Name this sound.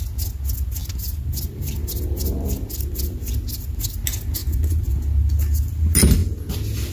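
screwdriver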